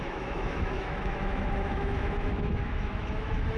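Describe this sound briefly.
Wind rushing over the microphone and knobby mountain-bike tyres humming on asphalt on a fast downhill.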